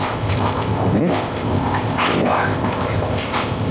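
A person eating, chewing with small clicky mouth and utensil sounds and murmuring 'mm-hmm' at the taste, over a steady low hum.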